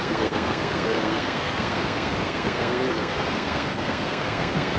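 Steady, even background hiss, with faint traces of a distant voice early on and about three seconds in.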